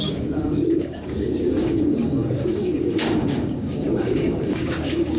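Domestic pigeons cooing in a pigeon loft, many birds at once in a steady low chorus. A single sharp click comes about three seconds in.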